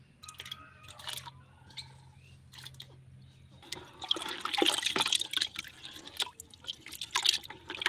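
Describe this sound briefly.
Hands sloshing and rubbing snails in a plastic bucket of water.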